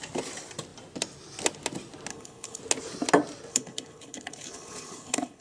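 Irregular clicks and light knocks of hands working a rubber clutch line onto the freshly cut outlet of the plastic brake fluid reservoir, with one louder knock about halfway through.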